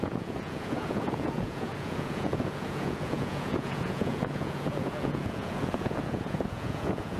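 Wind buffeting the microphone on the deck of a moving boat, over the rush of its wake and a steady low engine hum.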